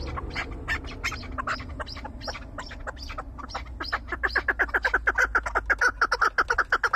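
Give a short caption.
Chukar partridge calling in long runs of rapid, repeated clucking notes.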